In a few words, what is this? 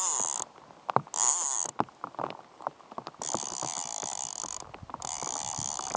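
fishing reel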